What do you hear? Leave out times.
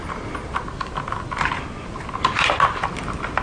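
Irregular small clicks and taps of a hex screwdriver and small plastic and metal parts as screws are driven and parts fitted on an RC car's steering linkage, with a few louder knocks scattered through.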